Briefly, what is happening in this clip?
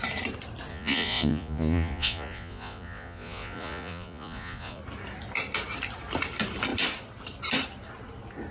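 Eating utensils clinking and tapping against a dish while someone eats, a long run of irregular sharp clicks with short pauses.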